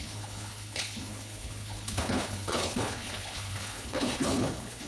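Stainless steel pot knocking and scraping against a frying pan as cooked rice is tipped and scraped out of it. A sharp click comes about a second in, then two clusters of clatter around two and four seconds in, over a steady low hum.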